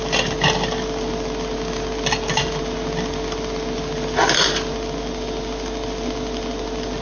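Light clicks and knocks of wooden chopsticks and a small lid against a miniature cast-iron pot, four separate taps with the loudest about four and a half seconds in, over a steady faint hum.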